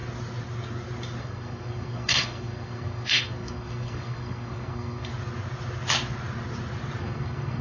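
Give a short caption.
Hand wire cutters snipping wires one at a time at an ECM harness connector.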